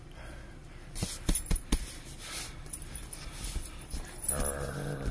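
Small dog growling in rough play with a hand: a short growl near the end, after a few sharp knocks and rustling of handling on the couch about a second in.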